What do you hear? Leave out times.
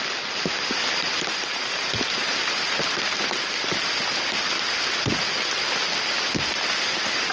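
Steady rain falling, an even hiss with many scattered sharp drop taps, a few of them louder. A faint steady high-pitched hum runs underneath.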